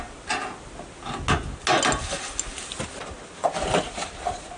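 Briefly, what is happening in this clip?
Thin sheet-metal roofing being bent by hand and cut with tin snips: an irregular run of sharp snips, clicks and metallic scrapes as the sheet flexes.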